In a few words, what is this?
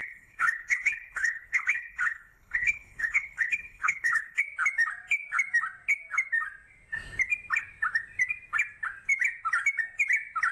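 bulbul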